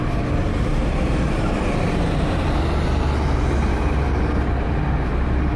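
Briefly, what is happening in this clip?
A large vehicle's engine running steadily with a low rumble.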